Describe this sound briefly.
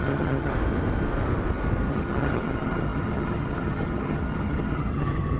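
Radio-controlled floatplane's motor running steadily, with heavy wind rush on the onboard camera's microphone.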